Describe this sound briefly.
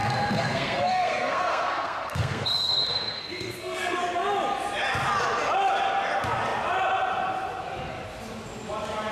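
Basketballs bouncing on a hardwood gym floor, with players and spectators shouting and calling out in an echoing hall.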